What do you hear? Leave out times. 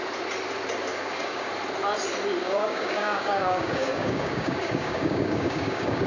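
Steady room noise with faint voices talking in the background.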